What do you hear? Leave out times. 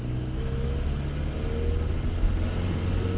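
Fiat Scudo camper van's diesel engine running while driving, heard from inside the cab, its note rising several times.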